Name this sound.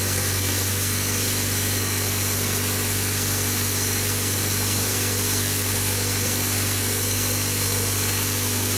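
car engine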